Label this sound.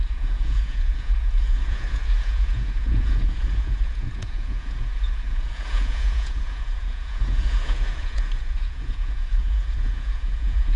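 water splashing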